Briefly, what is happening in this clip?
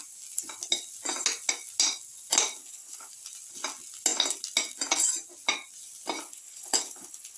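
Spatula scraping and knocking against a metal pan in quick, irregular strokes while stirring sliced onions and garlic cloves frying in oil, over a faint steady sizzle.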